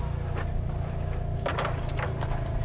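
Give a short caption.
A vehicle engine running steadily with a low hum, with a few light clicks.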